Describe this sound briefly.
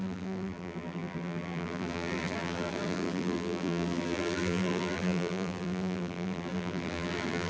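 Road traffic: cars driving past on a busy road, a continuous engine and tyre drone that swells and eases as vehicles go by.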